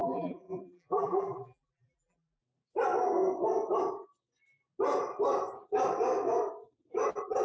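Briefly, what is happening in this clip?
A dog barking repeatedly, about a dozen loud barks in quick runs of two or three with short pauses between, picked up over a video-call microphone.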